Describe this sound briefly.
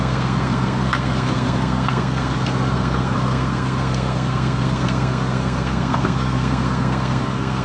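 Heavy diesel farm machinery running steadily at a constant engine note.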